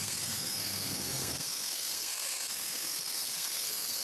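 Angle grinder running with an abrasive disc against a steel knife blank cut from an engine connecting rod, a steady hissing grind.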